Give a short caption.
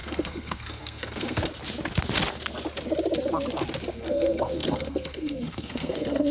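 Domestic pigeons cooing, one rolling coo after another, often overlapping.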